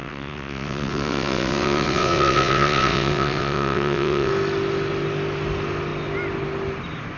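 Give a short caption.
A motor vehicle's engine passing by.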